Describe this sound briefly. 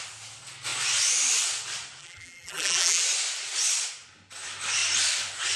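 Tamiya Hotshot RC buggy with a brushless motor driven in repeated bursts of throttle: a high-pitched motor whine and tyre noise on a concrete garage floor as it spins circles.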